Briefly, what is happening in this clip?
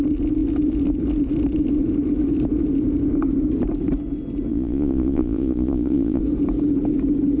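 Steady, loud rumble of wind and road noise picked up by a camera on a moving bicycle, with scattered small knocks as the bike rolls over the path and paving.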